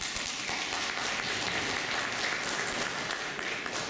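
An audience applauding: many hands clapping densely and steadily.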